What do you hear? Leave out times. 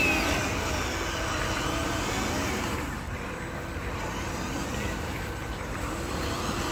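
Small electric motors and gearboxes of radio-controlled model dump trucks whining, the pitch wavering up and down as the throttle changes while one truck pulls the other out of the mud. A low rumble runs underneath.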